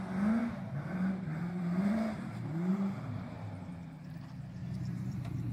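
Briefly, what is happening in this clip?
Fox-body Ford Mustang engine revving hard, over and over, as the car is drifted on wet pavement.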